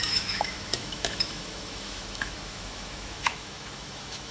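Light metallic clicks and taps as seal housings and gaskets are fitted onto the plunger rods of a Falch 500 bar high-pressure pump. The first click, right at the start, is the loudest and rings briefly. Several fainter clicks follow at irregular spacing.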